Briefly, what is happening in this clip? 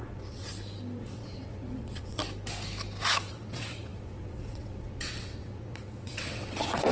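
Paperboard sliding-drawer eyelash box being handled: scattered light clicks and scrapes of card against card and fingers.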